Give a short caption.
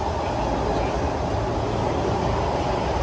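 Singapore MRT train running, heard from inside the carriage: a steady low rumble with a constant mid-pitched hum over it.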